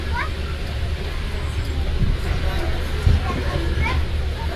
Metro Port Maillot, Paris, France - (581 BI) Metro ride Port Maillot -> Georges V
Binaural recording of a metro ride from Port Maillot to Georges V (line 1).
Recorded with Soundman OKM on Sony PCM D100.